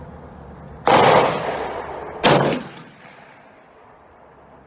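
Two rifle shots about a second and a half apart, each a sharp crack; the first has a long echoing tail, the second dies away sooner.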